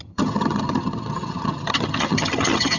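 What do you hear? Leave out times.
Refrigerator door ice dispenser: a low hum.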